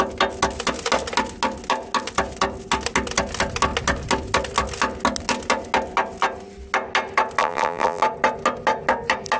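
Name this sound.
hammer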